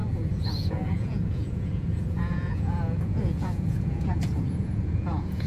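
Steady low rumble of road and engine noise inside a moving vehicle's cabin, with faint snatches of other voices about halfway through and near the end.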